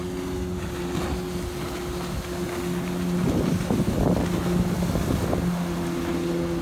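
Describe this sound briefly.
Suzuki 15 hp outboard motor running at speed, pushing a Whaly 270 boat past.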